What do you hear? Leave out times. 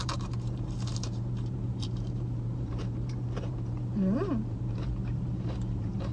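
Close-up chewing of a fried, breaded butterfly shrimp dipped in creamy sauce.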